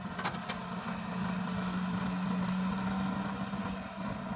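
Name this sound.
boat engine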